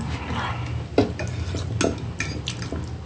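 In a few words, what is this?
cutlery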